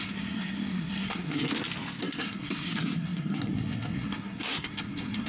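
Honda Acty mini truck's small engine running as the truck crawls over rocks, revving up for about a second from about three seconds in and then dropping back. Sharp knocks and rattles from the truck over the rocks run through it.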